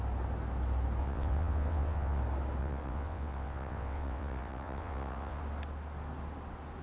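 NJ Transit ALP-45DP dual-mode locomotive approaching on its diesel engines: a steady low rumble that eases off slightly after about three seconds.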